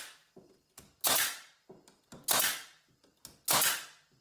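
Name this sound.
nail gun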